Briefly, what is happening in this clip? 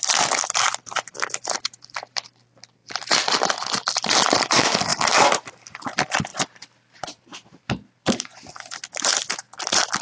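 Packs of Donruss basketball cards being torn open and their wrappers crinkled, in about five bursts of tearing and crackling with short quiet pauses between them.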